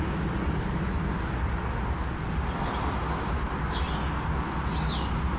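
Steady low rumble of background urban and rail-side noise, with a few faint bird chirps about three and a half to five seconds in.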